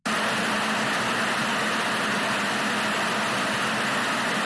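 Loud analog TV static: a steady white-noise hiss, broken by a brief dropout about a third of half a second in, with a faint low hum under it that fades out partway through.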